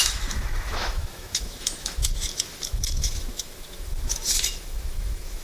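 A ring of metal measuring spoons jingling and clinking as it is handled, with several short clinks scattered through, over dull low bumps and rumble.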